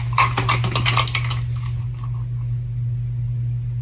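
Small clicks and taps from handling a clip-top jar and a squeeze bottle of honey, with one sharper click about half a second in. After about a second and a half it goes quiet but for a faint low hum.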